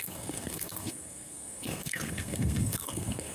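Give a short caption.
Close-up chewing of a mouthful of chicken biryani.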